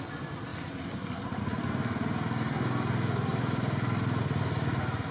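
Motorcycle engine passing by, growing louder to a peak about four seconds in and then fading away.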